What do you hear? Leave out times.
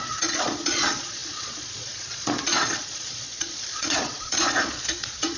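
Chopped onions, garlic and green chillies sizzling in hot oil in a kadai, being sautéed to soften. A metal spatula stirs them, scraping the pan in short, irregular strokes over the steady hiss of the frying.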